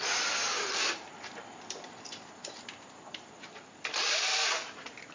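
Cordless drill running in two short bursts, one at the start and a louder one about four seconds in, with the motor pitch sweeping as it speeds up and slows down.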